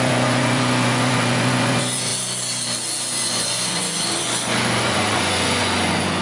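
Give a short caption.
Single-shaft waste shredder (Chudekar Model CS 5) running, its motor humming steadily while corrugated cardboard is cut up, with continuous crackling, crunching and tearing from the blades.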